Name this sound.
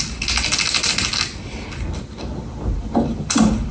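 clicking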